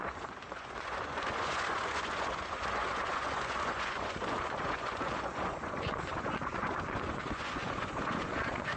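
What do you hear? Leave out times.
Wind buffeting the microphone of a phone carried on a moving two-wheeler, with road and motor noise underneath.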